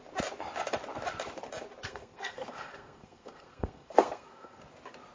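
Irregular clicks, knocks and scraping from a ceiling light fixture's cover being worked loose by hand, sliding and knocking against the fixture's frame. A sharp knock a little past three and a half seconds in is the loudest sound.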